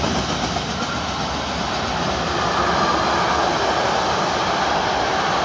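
Freight train of silo wagons rolling past, a loud, steady noise of steel wheels running on the rails.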